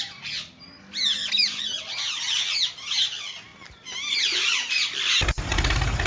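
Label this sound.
toy tractor motor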